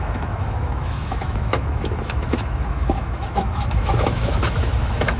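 Scattered light clicks and knocks of a plastic display unit and its wiring harness being handled and fitted into a car's rear center console, the sharpest click a little under one and a half seconds in, over a low steady rumble.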